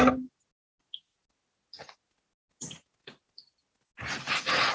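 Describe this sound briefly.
Mouth sounds of a person chewing a piece of soft goat's cheese: scattered small clicks and smacks.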